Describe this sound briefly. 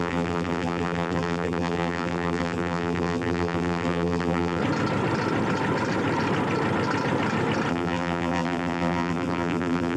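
Mobile mustard-oil expeller mill and the engine driving it running steadily, with a rapid even beat and no change in speed while it presses mustard seed.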